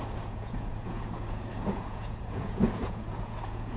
Kos, Greece, at sea level